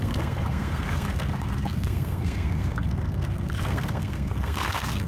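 Shallow seawater trickling and lapping as someone wades through it, over a steady low rumble, with a louder splash of water near the end.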